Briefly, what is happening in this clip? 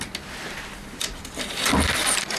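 Hands handling and fitting metal plates, smooth rods and frame pieces of a DIY 3D printer kit: irregular rubbing and scraping with short clicks and knocks.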